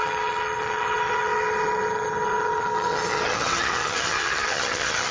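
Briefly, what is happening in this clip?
Pakistan Railways Green Line express train approaching and passing at speed.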